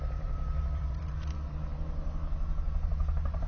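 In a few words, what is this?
engine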